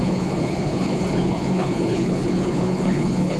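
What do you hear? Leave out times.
Loud, steady mechanical drone with a low hum, from a vehicle or aircraft machinery running continuously.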